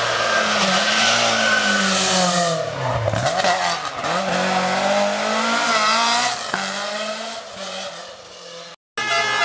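A rally car engine revving hard at full throttle, its pitch climbing and dropping with gear changes and lifts, then fading as it drives away. Near the end there is a sudden cut to another rally car's engine.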